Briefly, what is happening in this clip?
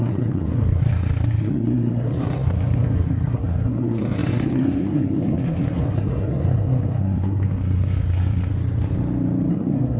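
Motorcycle engine running at low road speed, its note rising and falling with the throttle, over steady wind rush.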